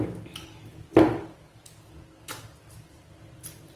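Two loud, sudden knocks about a second apart, then a few faint clicks.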